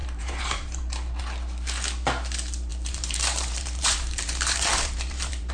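Clear plastic wrapping on a box of trading cards being torn and pulled off by hand, crinkling in irregular crackles with the loudest ones about halfway through and around four and a half seconds in.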